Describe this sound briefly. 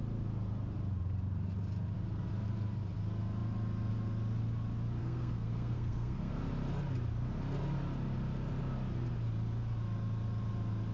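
Kawasaki KRX 1000 side-by-side's parallel-twin engine running at trail speed.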